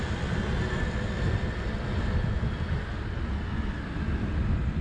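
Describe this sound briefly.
Steady road traffic on a busy city street, with a heavy low rumble of wind buffeting the microphone.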